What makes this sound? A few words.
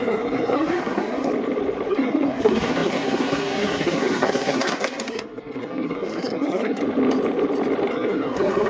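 drill press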